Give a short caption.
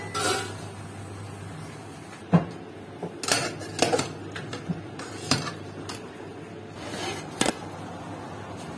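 Two spells of loud, steady rushing noise.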